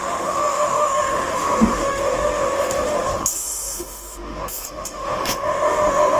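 Home ice cream maker's motor running with a steady mechanical whine. It drops quieter for a moment around the middle, with a few short knocks.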